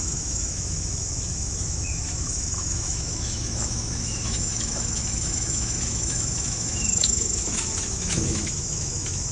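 Steady outdoor chorus of insects, a continuous high-pitched chirring that does not let up, over a low steady hum.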